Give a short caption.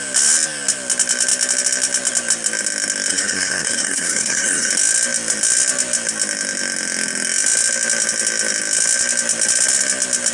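Yamaha RX King's single-cylinder two-stroke engine idling.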